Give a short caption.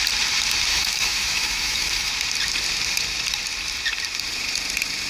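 Go-kart running at race speed, heard from an onboard camera as a steady hiss of engine and wind.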